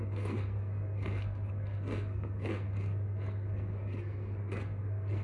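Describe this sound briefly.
Close-up eating sounds of pizza: irregular chewing, crunching and mouth smacks as pieces are put in the mouth and fingers licked. A steady low hum runs underneath.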